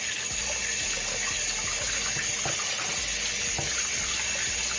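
Kitchen tap running into a glass bowl in a stainless steel sink while hands swish raw shrimp around in the water. A few small knocks, the sharpest about four seconds in.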